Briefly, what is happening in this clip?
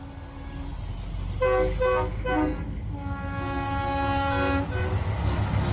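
Semi trucks' air horns blowing: two short toots.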